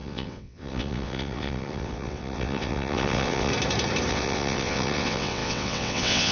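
Power drill running as it turns a threaded rod inside a steel strut post, driving the nut and wire bracket along it. A brief pause comes about half a second in, and it runs louder through the second half.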